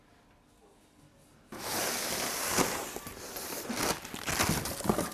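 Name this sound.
packaging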